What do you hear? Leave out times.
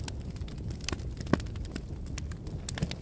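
Wood logs burning in an open fireplace, crackling with sharp pops at irregular intervals over a steady low rumble.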